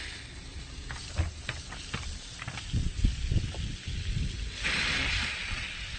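Water rushing out of an Aquor hot-and-cold wall hydrant's hose connector and splashing over a hand as the valve is opened. The hiss starts suddenly, with a few knocks from handling, and grows louder about four and a half seconds in.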